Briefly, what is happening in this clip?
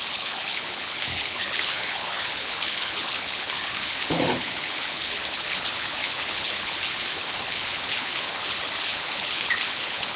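Heavy rain falling steadily, an even hiss of rain on concrete and roofs, with a few louder single taps of drops now and then.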